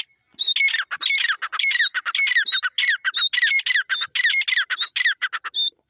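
Grey francolin calling: one short shrill note, then a loud, fast series of shrill calls, each sliding down in pitch.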